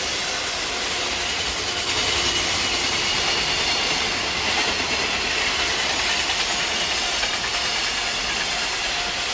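Koki container flatcars of a freight train passing at high speed: a loud, steady rush of wheels on rail with clatter over the rail joints, and a thin ringing tone over it.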